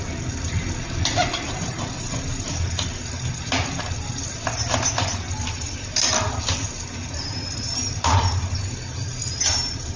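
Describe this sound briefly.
A cauliflower being broken apart by hand, its leaves and stalks pulled off: scattered sharp snaps and crackles with soft handling rustles, over a low steady hum.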